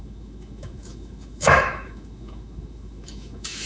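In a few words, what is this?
vegetable peeler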